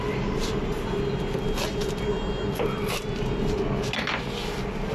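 Steady machine hum in a kitchen, with a sharp knock about three seconds in and a quick double knock about a second later.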